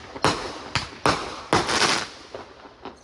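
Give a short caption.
Consumer fireworks going off.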